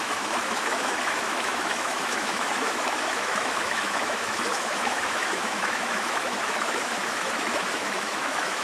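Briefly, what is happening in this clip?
Steady rushing of flowing water, an even hiss with no breaks.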